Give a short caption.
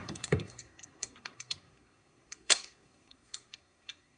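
Metal hand tools being handled at a bench vise: sockets and wrenches clinking, set down and fitted, with a few louder knocks.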